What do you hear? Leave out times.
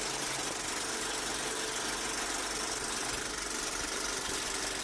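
A machine running steadily with a rapid mechanical clatter, over hiss and a low hum.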